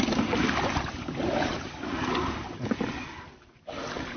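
Sea water splashing and lapping around a small outrigger fishing boat, with wind on the microphone and a few light knocks. The sound cuts out completely for about half a second near the end.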